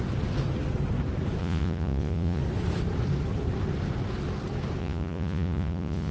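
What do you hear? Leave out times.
Wind buffeting the microphone over open water, with water noise and a low steady hum underneath.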